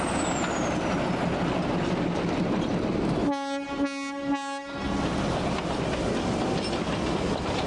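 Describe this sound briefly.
Darjeeling Himalayan Railway diesel toy train passing close by, its engine and running noise steady throughout.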